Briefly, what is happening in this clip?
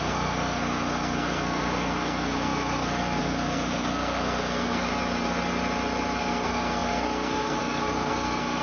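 Portable band sawmill running steadily: its engine and band blade make a constant drone with a few steady whining tones over it.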